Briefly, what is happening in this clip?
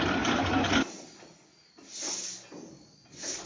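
An early two-cylinder John Deere tractor on spoked steel wheels is being hand-started: scattered clicks and knocks.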